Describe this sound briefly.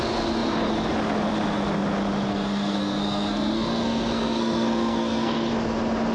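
Yamaha GP1800R SVHO jet ski's supercharged four-cylinder engine running at a steady cruise.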